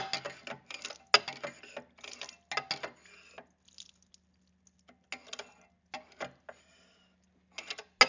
Rue Bernard Chochoy, Esquerdes, France - Esquerdes - Maison du Papier
Esquerdes (Pas-de-Calais)
Maison du papier
La presse manuelle
Hauts-de-France, France métropolitaine, France, 28 March 2022